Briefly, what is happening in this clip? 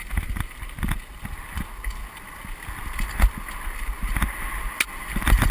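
Mountain bike rolling fast down a rocky dirt trail: tyre noise on the gravel with constant rattle and irregular knocks and thumps as the wheels hit rocks and bumps, a few sharp hard hits among them, with wind rumbling on the microphone.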